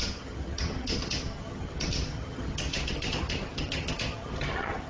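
Light, irregular plastic clicks and taps from a small LED microscope ring light and its inline brightness control being handled and adjusted, with a quicker run of clicks about three seconds in.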